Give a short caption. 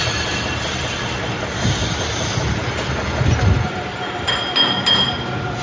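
Metal lathe turning a brake disc, the cutting tool scraping and squealing with a thin high tone as it machines the face.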